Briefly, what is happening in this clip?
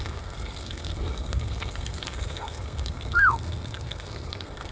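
Pork frying in a small cast iron pan by a campfire: a steady sizzle with fine crackles that slowly fades.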